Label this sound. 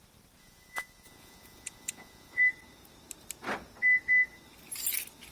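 car buzzer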